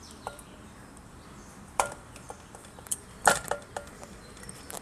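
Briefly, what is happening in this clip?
Steel utensils clinking and scraping against a stainless steel bowl as yogurt is spooned onto raw mutton pieces. There are a few scattered sharp clinks.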